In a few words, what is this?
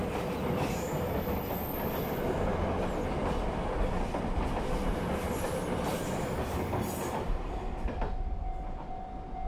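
train crossing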